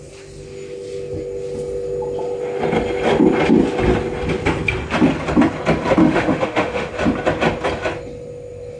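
Front-loading washing machine drum turning during its Rapid 30 wash programme: wet towels tumbling and water sloshing build up about half a second in, then go in irregular thumps and swishes for about five seconds before the drum stops near the end. A steady high hum runs underneath.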